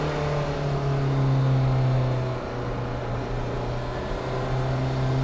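Mk1 VW Rabbit turbodiesel engine with a variable-vane turbo, pulling steadily under boost, heard inside the stripped-out cabin. It eases off briefly about two and a half seconds in.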